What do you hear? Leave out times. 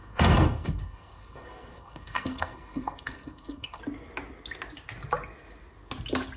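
Kitchen handling sounds.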